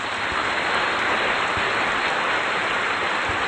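Heavy rain pouring steadily onto standing water and wet ground, a dense even hiss.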